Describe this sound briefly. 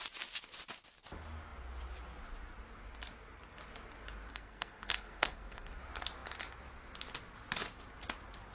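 Bubble wrap crinkling and crackling as it is cut open and unwrapped with a utility knife.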